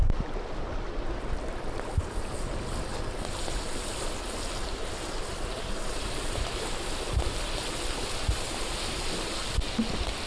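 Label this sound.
sizzling butter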